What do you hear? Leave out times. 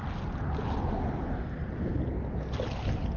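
A hooked northern pike thrashing and splashing in shallow water at the shoreline.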